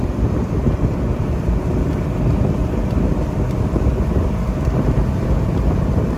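2006 Jeep Wrangler's 4.0-litre straight-six pulling steadily at highway speed, around 2,500 to 3,000 rpm, heard from inside the cabin. Its cut exhaust gives a loud, low, steady rumble, mixed with road and wind noise.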